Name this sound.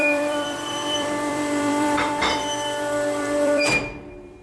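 hydraulic lift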